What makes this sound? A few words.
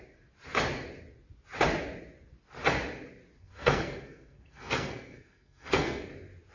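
karate punch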